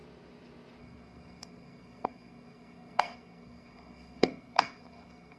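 Plastic clicks from the clear plastic box of a TWSBI Eco fountain pen as its snap clasp and lid are worked by hand: a few sharp single clicks in the second half, the two loudest close together about four seconds in, with faint taps between.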